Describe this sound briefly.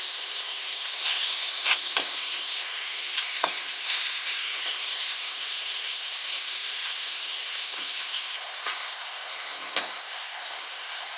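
Chicken, vegetables and rice sizzling in a non-stick frying pan while being stirred, with frequent small clicks and scrapes of a metal spoon against the pan. The sizzle jumps abruptly louder and quieter several times.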